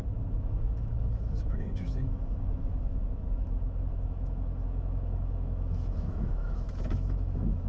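Dodge Challenger's engine running, heard from inside the cabin as a steady low rumble with a constant hum.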